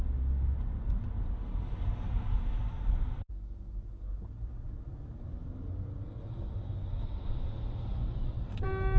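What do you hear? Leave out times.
Steady low road and engine rumble inside a moving car, picked up by a dashcam.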